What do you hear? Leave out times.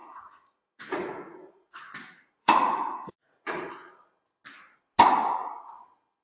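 Tennis balls being struck, about eight sharp knocks at uneven intervals, each ringing out in a reverberant indoor court.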